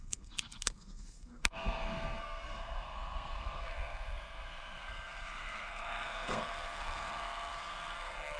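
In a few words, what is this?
hair clippers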